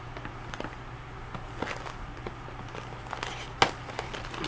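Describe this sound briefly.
Hands opening a cardboard box and clear plastic food tray: scattered small clicks and rustles of packaging.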